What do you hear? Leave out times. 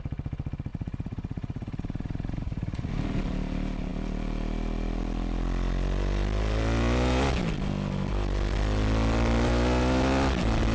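KTM RC 390's single-cylinder engine through a replica Kurlapovic exhaust.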